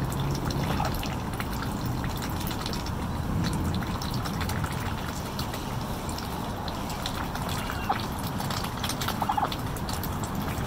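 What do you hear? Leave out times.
Ducks dabbling in wet mud.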